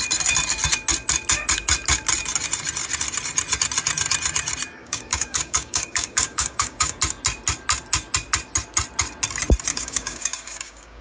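Wire whisk beating yogurt in a bowl, the wires clicking against the bowl about five times a second. The beating pauses briefly about four and a half seconds in, then resumes, with one louder knock near the end before it stops.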